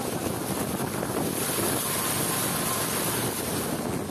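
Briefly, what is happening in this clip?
Motorcycle riding through shallow floodwater: steady wind rush buffeting the microphone, mixed with the hiss of water thrown up by the wheels.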